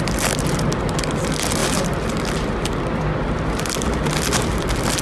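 Clear plastic sleeves on bunches of artificial flowers crinkling as they are handled, in irregular crackles with a quieter moment around the middle.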